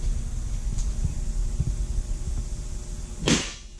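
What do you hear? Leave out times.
Low rumbling handling noise with light thumps from a handheld camera being carried.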